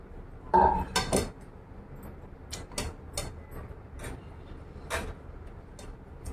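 Kitchen utensils clinking: one sharp, ringing knock on a dish about half a second in, followed by a scattering of lighter taps and clicks.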